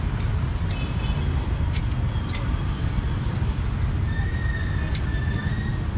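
Busy street ambience: a steady low rumble of traffic, with scattered sharp clicks and knocks and a few short high-pitched tones over it.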